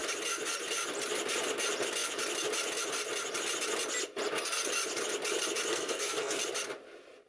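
PSI PP-404 high-speed dot matrix printer printing: the print head makes a loud, rapidly pulsing buzzing rasp, line after line. It dips briefly about halfway through and stops abruptly near the end as the printer goes offline.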